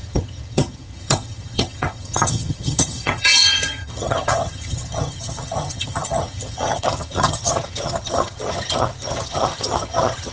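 Stone roller grinding turmeric on a flat grinding stone (ammi kal). There are sharp knocks about two a second as it crushes the pieces, then even back-and-forth grinding strokes about three a second as the turmeric goes to a wet paste. A brief animal call comes about three seconds in.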